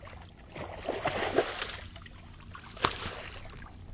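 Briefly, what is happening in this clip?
Water splashing and sloshing at the side of a small boat as a hooked redfish is brought in.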